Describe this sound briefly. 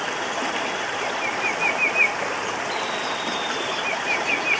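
Malewa River flowing steadily over shallow riffles.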